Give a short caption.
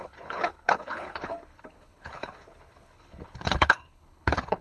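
A hand digging tool chopping and scraping into stony soil.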